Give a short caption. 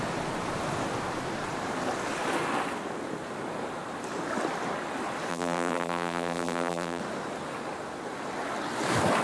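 Small ocean waves washing up on a sandy beach.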